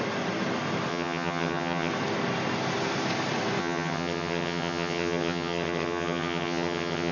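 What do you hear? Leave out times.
Steady drone of the diesel engines of a dump truck and an asphalt paver running while the raised truck bed feeds hot asphalt into the paver, with a faint steady hum under the noise.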